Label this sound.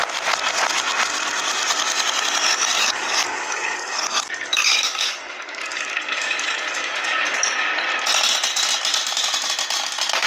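marbles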